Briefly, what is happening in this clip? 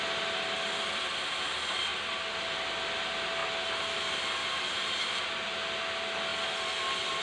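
Sawmill band saw running steadily and ripping planks of pulai wood as they are pushed through the blade: a continuous drone with a constant whine in it.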